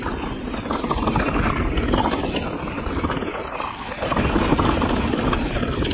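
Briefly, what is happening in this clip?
Santa Cruz Nomad mountain bike riding down a rough, rocky trail: tyre noise and the bike rattling over stones, with uneven swells and scattered knocks. Wind rumbles on the microphone.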